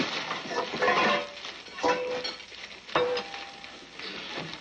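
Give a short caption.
Metal pots and pans knocking and clinking as they are pulled out of a garbage can.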